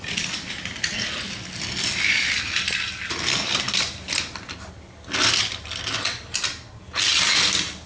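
Wooden toy trains and track pieces clicking and knocking as they are pushed and handled on a wooden railway layout, with scattered sharp clacks among rustling.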